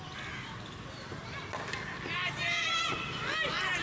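A single sharp crack of a cricket bat striking the ball, about two seconds in. Shouting voices follow as the batsmen set off for a run.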